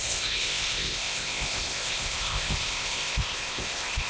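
Bell peppers and other vegetables frying in a hot wok, a steady sizzle as sweet chili sauce is poured in and stirred.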